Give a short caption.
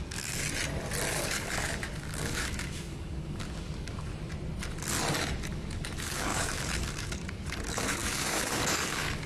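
Plastic toy backhoe loader being handled and rolled across a tabletop.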